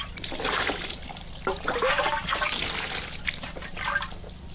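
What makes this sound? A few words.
water splashing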